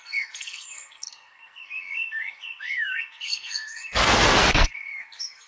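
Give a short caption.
Birds singing and chirping, many short whistled calls and warbles overlapping.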